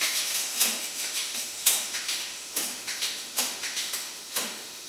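Bicycle chain running over an 11-speed 11-50 tooth cassette as the crank is turned by hand, with a sharp click roughly once a second as the chain shifts from cog to cog.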